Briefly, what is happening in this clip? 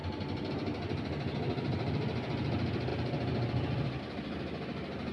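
Whirlpool LSP1080GP top-load washing machine on its spin cycle: a steady hum of the motor and spinning drum. There is no banging, with the drum holder's missing screws replaced and the loose ones tightened.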